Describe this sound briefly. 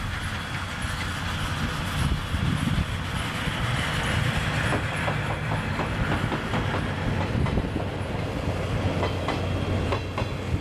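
A brush cutter's small engine runs with a wavering pitch as it is swung through grass.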